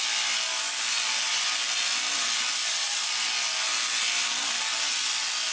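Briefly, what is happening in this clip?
Sheep-shearing machine handpiece running steadily as its cutter goes through a ram's fleece.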